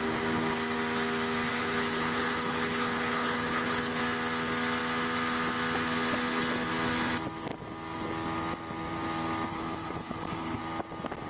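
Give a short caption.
Yamaha 70 hp outboard motor opened up.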